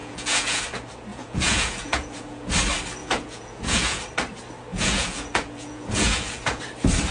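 Person bouncing and flipping on a trampoline: a thud of the mat and springs with each landing, about once a second, over a steady low hum.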